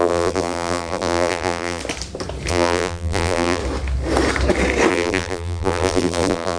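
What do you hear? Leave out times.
Cardboard box being opened: a utility knife slitting packing tape, cardboard flaps scraping and folding back, and plastic wrapping crinkling, a dense run of scrapes and rustles.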